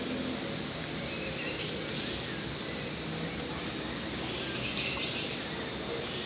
Vila Santos, São Paulo - State of São Paulo, Brazil - Trilha das Figueiras - ii
In the initial hiking path one can hear the antrophony felt at the place as well the variety of birds inhabiting the place.
- Tremembé, São Paulo - SP, Brazil, December 2016